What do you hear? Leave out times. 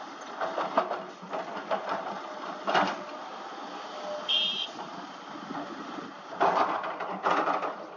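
Komatsu hydraulic excavator's diesel engine running steadily, with several loud crashes as bucket loads of earth drop into a steel dump truck bed.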